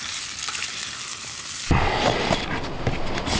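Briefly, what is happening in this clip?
Food sizzling in a skillet over a campfire, with a few sharp clicks of a spatula against the pan.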